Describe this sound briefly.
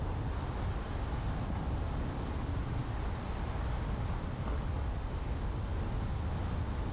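Car driving along a road: a steady low rumble of driving noise that stays even throughout, with no sharp events.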